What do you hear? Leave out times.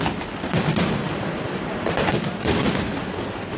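Fireworks display: aerial shells bursting overhead in sharp bangs at irregular intervals, several coming in quick pairs.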